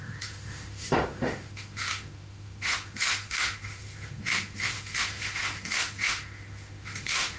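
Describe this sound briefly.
Layers of a plastic stickerless 5x5 Rubik's cube being turned by hand: sharp plastic clicks and clacks at an uneven pace, now and then in quick runs of several turns.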